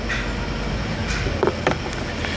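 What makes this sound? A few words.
plastic clips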